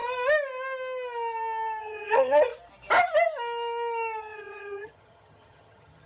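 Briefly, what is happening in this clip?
Siberian husky howling.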